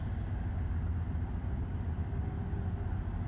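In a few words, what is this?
truck engine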